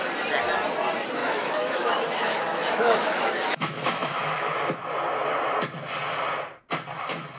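Several voices talking loudly over one another, cut off abruptly about three and a half seconds in; then a few sharp bangs like artillery fire, roughly a second apart, fading out near the end.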